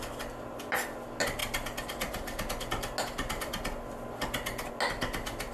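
Chef's knife chopping fresh cilantro on a wooden cutting board: a quick, steady run of knife taps on the board, with a few louder strikes.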